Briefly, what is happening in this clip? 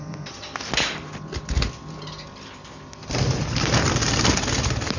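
Budgerigars moving about a breeding cage: scattered small clicks and taps.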